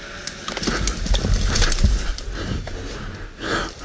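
Dirt bike bumping over sticks and logs on a forest floor: irregular knocks, clunks and twig cracks over a low rumble.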